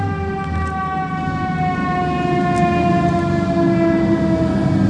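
Fire truck's mechanical siren winding down, one long tone whose pitch falls slowly and steadily, over the low rumble of the truck's engine, which grows louder near the end as the truck approaches.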